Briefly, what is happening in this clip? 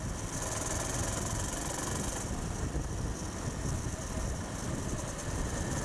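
A go-kart's small four-stroke engine running under load as the kart drives along, its sound swelling and easing slightly. The engine is bogging, which the driver suspects comes from the clutch not releasing.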